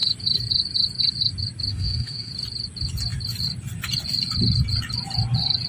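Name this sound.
cricket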